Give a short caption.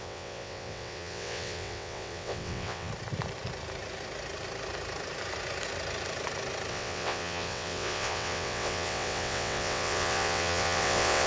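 Land Rover Freelander 2 crawling over a rough gravel track, engine running at low revs with tyres crunching on stones, growing louder as it comes up to and past the microphone.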